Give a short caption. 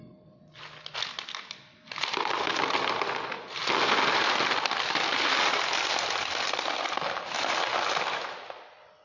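Gravel pouring out of a bait boat's released hopper and rattling into a plastic crate below. A few clicks come first.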